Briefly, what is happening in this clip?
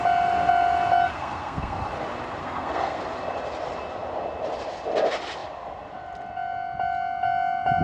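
Level-crossing warning bell ringing steadily while electric trains pass with rumble and wheel clatter.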